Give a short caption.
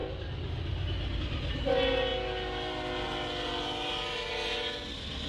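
Norfolk Southern freight locomotive's air horn sounding for a grade crossing.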